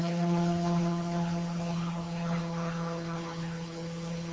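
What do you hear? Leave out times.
Electric random orbit sander running at a steady speed, sanding the edge of a white countertop panel, with a steady motor hum.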